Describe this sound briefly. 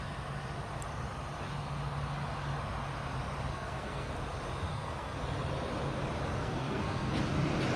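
Jet airliner engines passing close.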